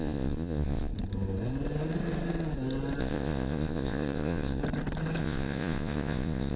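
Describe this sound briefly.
IAME X30 125cc two-stroke kart engine heard from onboard at racing speed.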